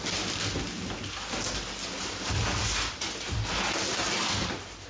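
Plastic bubble wrap rustling and crinkling in several bursts as a wrapped racing bucket seat is handled and lifted out of a cardboard box, with a few low knocks.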